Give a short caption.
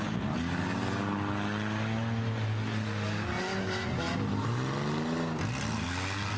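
Several demolition derby cars' engines revving, their pitches rising and falling and overlapping as the cars accelerate and back off.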